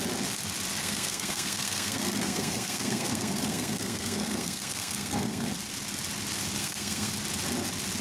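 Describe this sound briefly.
Heavy rain falling on a Volvo S90's roof and windscreen, heard from inside the cabin as a steady dense hiss, over the low rumble of the car running on the wet road.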